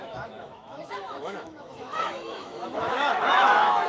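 Chatter and shouting of several voices talking over one another, growing loudest in the last second.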